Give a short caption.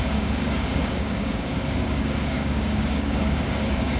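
A steady mechanical hum, like a fan or heater running, with a few light clicks and taps on top.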